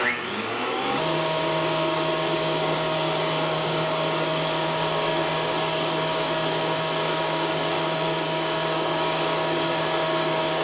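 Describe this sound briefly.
Ryobi AP1301 thickness planer switched on.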